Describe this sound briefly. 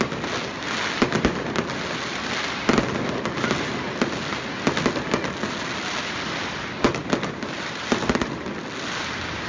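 Fireworks display: aerial shells going off overhead in quick, irregular succession, many sharp bangs over a continuous crackle.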